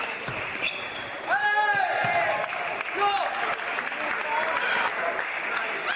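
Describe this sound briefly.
Table tennis rallies: a celluloid-type ball ticking off rackets and bouncing on the table in a large, echoing hall.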